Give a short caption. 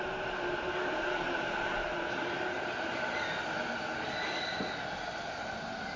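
JR East E233-7000 series electric commuter train rolling slowly into the platform.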